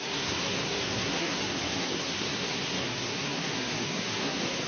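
A river in flood, its fast brown water rushing past below a bridge in a steady, even roar of noise.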